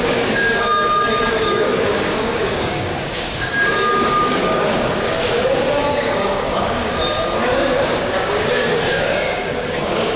Tunel underground rail, Istanbul
a small one car train runs up and down the main hill in Beyoglu